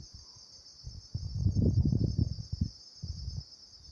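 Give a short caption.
Insects, crickets by their sound, chirring in a steady high drone throughout, with intermittent low rumbles on the microphone.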